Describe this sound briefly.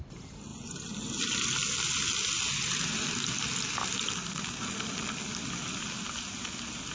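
Chopped scallions and ginger sizzling in hot oil in a small pan, cooking into a scallion ginger oil.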